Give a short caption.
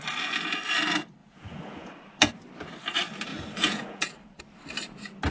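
A wooden spoon scraping and knocking against the metal inner pot of an electric pressure cooker as stew is dished out.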